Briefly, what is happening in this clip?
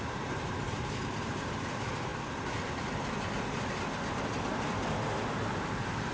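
Double-stack container cars of a BNSF intermodal freight train rolling slowly past.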